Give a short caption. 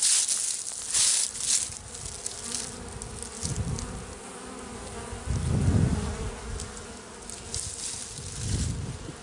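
Honeybees buzzing as they fly close past the hive entrance.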